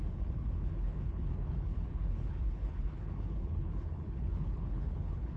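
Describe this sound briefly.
Steady low rumble of a car driving, heard from inside the cabin: engine and tyre noise on a wet road.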